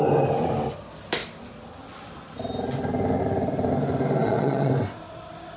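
A Staffordshire bull terrier and Rhodesian ridgeback cross dog growling low: two long, rumbling guarding growls, with a short click between them, aimed at something she has spotted outside the door.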